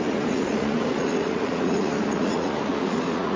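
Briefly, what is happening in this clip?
Steady road-vehicle noise, loud and even throughout, with no clear pitch.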